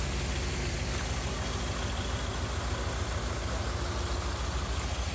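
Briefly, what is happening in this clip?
Heavy diesel truck engine idling with a steady, even low rumble.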